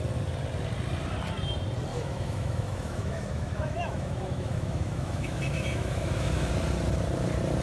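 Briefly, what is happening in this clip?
Street noise: a steady low rumble of traffic and motorbikes, with distant voices.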